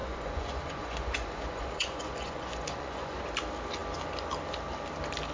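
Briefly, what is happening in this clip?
A person chewing food close to the microphone, with scattered small clicks and smacks of the mouth and fingers. A steady low hum runs underneath.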